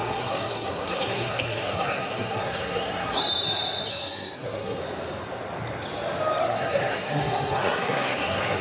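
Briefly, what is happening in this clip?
Basketball game in a large, echoing gym: a ball bouncing as it is dribbled, shoes and footfalls on the hardwood, and indistinct voices from the court and benches.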